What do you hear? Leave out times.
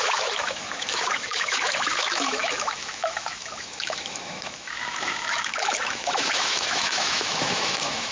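Irregular scuffing, scraping and knocking of someone moving about on a stony lakeshore and handling a landing net, with water sloshing at the bank.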